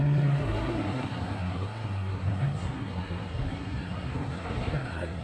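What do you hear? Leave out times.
Idling and slow-moving engines in a traffic jam, heard from inside a vehicle's cab: a steady low engine rumble under general road noise.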